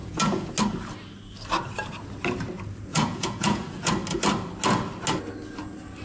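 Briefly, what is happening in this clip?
Screwdriver driving the mounting screws of a replacement magnetron into a microwave oven's sheet-metal chassis: irregular short metallic clicks and taps.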